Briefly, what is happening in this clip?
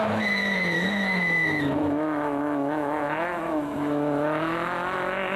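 Rally car engines driven hard as several cars pass one after another, their notes climbing and dropping with throttle and gear changes.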